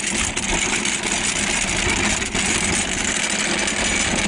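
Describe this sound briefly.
A walk-behind lawn mower, its engine not yet started, being pushed over gravel and asphalt: wheels rolling and the deck rattling steadily.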